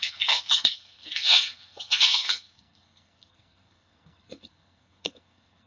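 Foil wrapper of an Upper Deck Premier hockey card pack crinkling and tearing open in the hands, in several short rustling bursts over the first two and a half seconds, then near silence broken by two faint clicks.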